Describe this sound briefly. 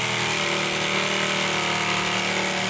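Corded jigsaw cutting a sink opening in a countertop: the motor and reciprocating blade run at a steady speed.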